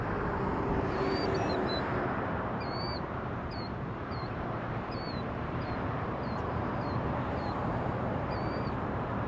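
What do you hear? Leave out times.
Killdeer calling: short, high, sharp notes repeated many times, sometimes in quick runs.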